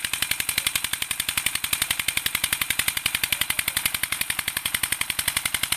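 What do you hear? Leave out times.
Small stationary single-cylinder diesel engine running steadily at a fast, even chug, driving a tube-well pump.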